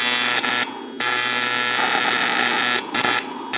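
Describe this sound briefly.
AC TIG welding arc on aluminum, a loud steady buzz with many brief dropouts, as filler is dabbed into the puddle and the tungsten picks up filler and becomes contaminated, making the arc unstable.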